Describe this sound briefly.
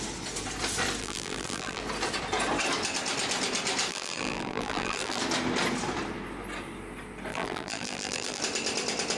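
Hydraulic breaker on a Cat backhoe loader's arm hammering brick and concrete masonry in a rapid, steady run of blows. It stops briefly a few times and starts again.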